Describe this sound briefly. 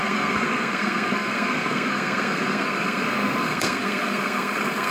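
Steady hum and hiss from a soldering gun heating a corroded push-tab battery terminal, with the bench fume extractor running.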